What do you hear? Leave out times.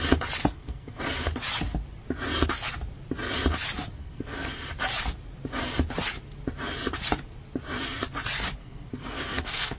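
Metal ice-cream scoop scraping and cutting through a block of packed sand, with a gritty rasp. Long drawn-out strokes come first.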